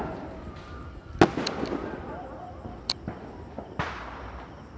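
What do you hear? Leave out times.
Firecrackers going off: about eight sharp bangs at irregular intervals, each with a short echo.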